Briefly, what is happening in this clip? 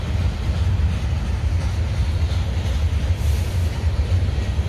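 Freight train's tank cars and coil cars rolling past on the main track: a steady low rumble, broken by a few brief sharp noises from the cars.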